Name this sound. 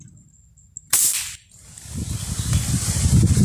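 air rifle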